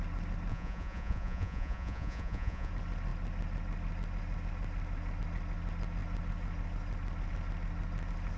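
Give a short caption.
Compact tractor's engine running steadily.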